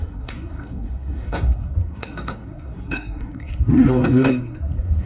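Plates, bowls and utensils clinking and knocking on a table in scattered sharp clicks during a golgappa meal, with a brief voice about three and a half seconds in.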